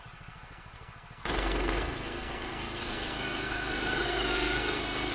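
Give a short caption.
Woodland Mills HM126 band sawmill: its small gasoline engine idles.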